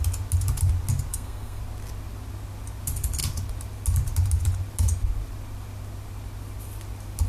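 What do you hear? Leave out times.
Computer keyboard typing, in three short runs of keystrokes with pauses between them.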